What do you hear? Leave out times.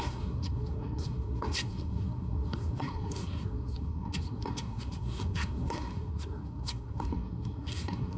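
Tennis rally on a hard court.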